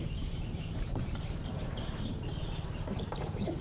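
Steady high-pitched chirping of birds and insects over a low steady hum, with two light knocks, about a second in and past three seconds in, from a spinning reel and rod being handled right beside the microphone.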